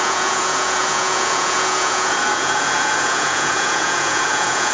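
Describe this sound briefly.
Vacuum cleaner running steadily: a rush of air over a steady motor hum.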